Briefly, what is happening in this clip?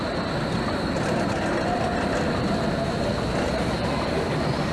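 Long articulated tram passing at street level: steady rolling noise of wheels on the rails.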